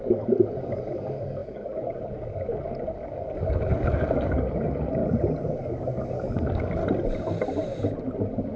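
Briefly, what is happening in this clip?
Scuba regulator breathing underwater.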